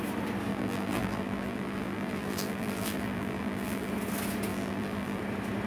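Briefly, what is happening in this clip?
Steady electrical hum of a kitchen appliance, with a few sharp knocks.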